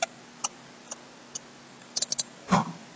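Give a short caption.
Scattered clicks of a computer mouse and keyboard, some single and some in quick runs of three or four.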